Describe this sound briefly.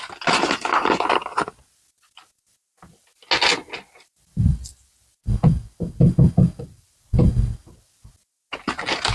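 Plastic packaging of a pack of Barbie doll shoes handled and pulled open by hand: separated bursts of crinkling, crackling plastic with knocks and thunks.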